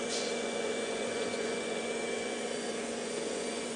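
iRobot Roomba j7+ Combo robot vacuum running, a faint steady whir with a low hum.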